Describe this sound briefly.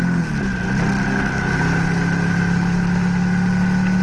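Ducati Multistrada 1200S's V-twin engine running under way at a steady cruise.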